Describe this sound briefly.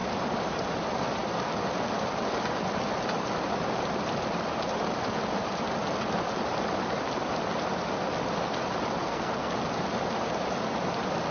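Heavy rain falling steadily on a parking lot, an even hiss that neither builds nor fades.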